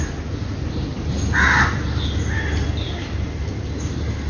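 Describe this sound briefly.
Birds calling: scattered short high chirps and a few louder, harsher calls.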